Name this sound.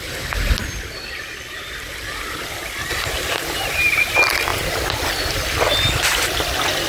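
brook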